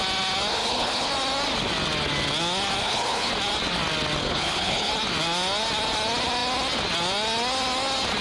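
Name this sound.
RC car engine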